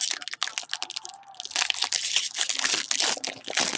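Foil wrapper of a Topps baseball card jumbo pack crinkling and tearing as it is ripped open by hand, with a short lull about a second in before louder crinkling.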